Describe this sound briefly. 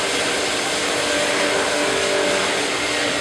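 Electric slot-mortising machine running and boring into wood.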